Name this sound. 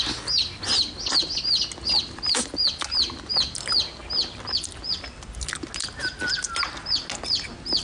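bird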